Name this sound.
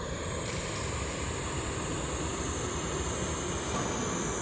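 noise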